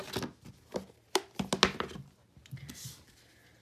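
Hands handling a cardboard album box and its photocards: a run of light knocks and taps in the first two seconds, one of them louder, then a short rustling slide about three seconds in.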